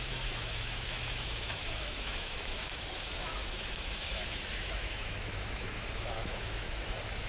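Steady outdoor background noise with a low rumble underneath, and one sharp click about three seconds in.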